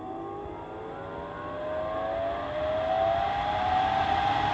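Salvaged tumble-dryer blower motor and centrifugal fan spinning up on its first test run: a whine rising steadily in pitch over a growing rush of air, getting louder as it gains speed.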